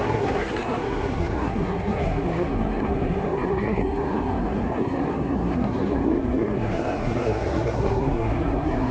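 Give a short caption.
Several late model stock car V8 engines racing around a short oval track.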